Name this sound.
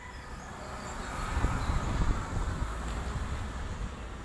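wind noise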